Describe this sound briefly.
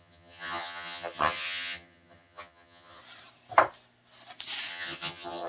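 Thick photo-book pages being turned by hand.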